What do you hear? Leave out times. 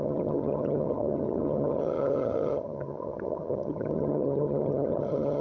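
Underwater recording of a diver breathing: a steady low rumble of water and bubbles against the camera.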